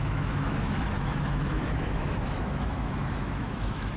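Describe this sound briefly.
Road traffic on a busy highway close by: cars and trucks passing with engine hum and tyre noise.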